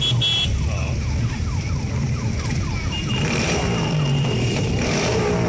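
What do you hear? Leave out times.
A procession of motorcycles riding slowly past, several engines running at once, their pitch rising and falling as each bike goes by and revs.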